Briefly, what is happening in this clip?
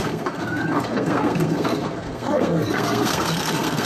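An automatic mahjong table at work: tiles clatter as they are pushed in, and the table's motor runs while it shuffles and raises new tile walls. Voices murmur in the background.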